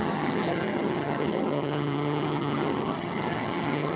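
Demolition derby SUV and mini-truck engines running and revving, their pitch rising and falling as the vehicles manoeuvre.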